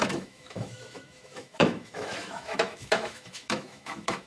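Irregular sharp knocks and clicks of paintless-dent-repair tools against a car door's sheet-steel panel, about half a dozen, the loudest a little under two seconds in.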